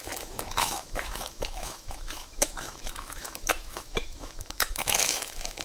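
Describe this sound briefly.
Bites and chewing through the crisp crust of a deep-fried, breadcrumb-coated red bean paste bun, crunching in a dense, irregular run of sharp crackles.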